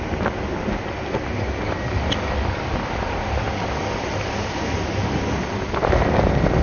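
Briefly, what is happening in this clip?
Small motorboat under way: a steady wash of wind on the microphone and water against the hull.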